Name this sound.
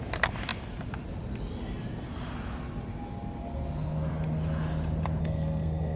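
ambience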